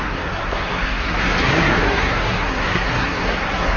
Bridlington, Park and Ride, Bridlington, UK - south prom bridlington ... falling tide ...
south prom bridlington ... falling tide ... xlr sass on tripod to zoom h5 ... long time since have been able to record th ewaves ...